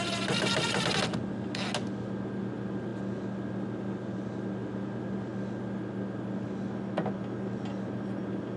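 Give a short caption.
Cordless drill driving screws: short bursts and clicks.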